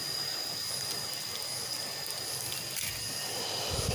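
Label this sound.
insect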